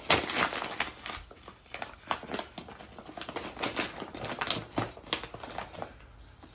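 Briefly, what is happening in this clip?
Labrador puppy rummaging in and tearing at a paper Christmas gift bag and wrapping paper.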